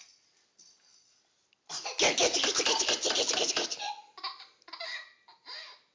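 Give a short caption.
A toddler laughing hard in repeated fits.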